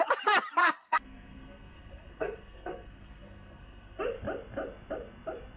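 A person's loud cries, then a husky lying asleep on a couch makes short, muffled woofs and yips in its sleep: two single ones, then a quick run of about three a second near the end.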